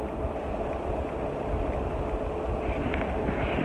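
Steady low rumbling background noise with a faint thin hum through most of it, picked up by a phone microphone; no distinct events.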